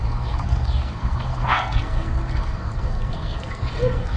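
Small mountain creek trickling and flowing steadily, with a short burst of noise about one and a half seconds in.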